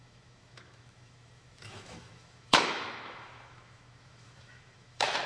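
Baseball pitch smacking into the catcher's mitt: one sharp, loud pop that rings out in a long echo through the big warehouse, with a softer scuff from the pitcher's stride about a second before it. A second, slightly softer smack with a similar echo follows about two and a half seconds later.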